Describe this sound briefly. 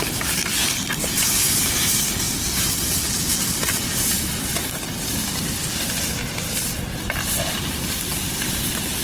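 Sirloin steak sizzling steadily as it sears in a frying pan on a gas camping stove, with a few light clicks and scrapes of a fork against the pan.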